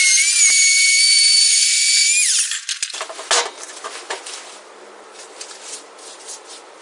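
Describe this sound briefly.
Electric angle grinder running with a high whine, its pitch dipping now and then under load as it cuts into a steel car brake disc.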